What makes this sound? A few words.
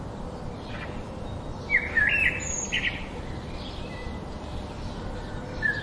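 songbird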